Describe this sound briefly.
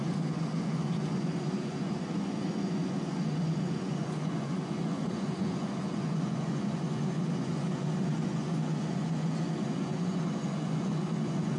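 Inside the cabin of an Airbus A320 taxiing: the idling jet engines and cabin air make a steady low hum, with a faint steady tone above it.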